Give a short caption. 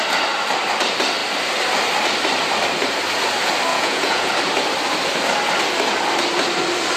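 A Seibu 10000 series "New Red Arrow" limited express train running into the station and slowing to a stop. Its wheels clatter over the rail joints, and a whine falls in pitch as it slows.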